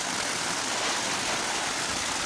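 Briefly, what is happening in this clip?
Pool water feature pouring a steady sheet of water into the pool.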